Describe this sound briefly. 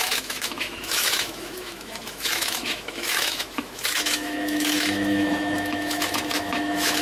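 Crisp lettuce leaves being torn and crushed by hand into a plastic bowl: irregular crunchy snaps and crackles.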